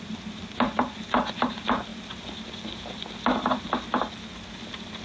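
Light knocks and clicks of a revolver frame being handled and rubbed with a cloth on a workbench while polish is wiped off. They come in two quick runs of four or five, about one seconds in and again about three and a half seconds in.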